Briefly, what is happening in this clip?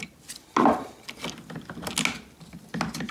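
Screwdriver working screws out of a cordless vacuum's plastic housing.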